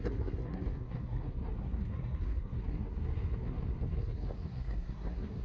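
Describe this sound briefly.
Wind buffeting the microphone of a bike-mounted camera while riding at road-racing speed, with road and tyre noise underneath, as a steady low rumble. A few sharp clicks stand out.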